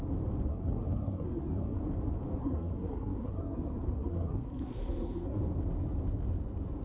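Steady low rumble of road and engine noise inside the cabin of a 2020 Toyota RAV4 with its 2.5-litre four-cylinder, driving along, with a brief hiss about four and a half seconds in.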